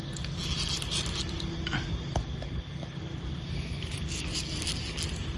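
Fishing reel being cranked as a hooked channel catfish is played on a bent rod, with scattered light clicks and one sharper click a little before the middle, over a steady low rumble.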